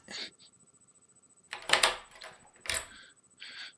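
Several short knocks and clatters with quiet gaps between them, the loudest about two seconds in.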